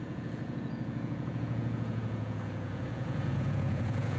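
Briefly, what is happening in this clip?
A train running away from the microphone.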